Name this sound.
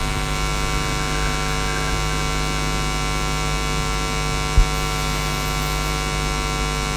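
mains hum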